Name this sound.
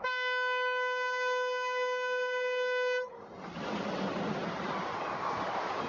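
diesel train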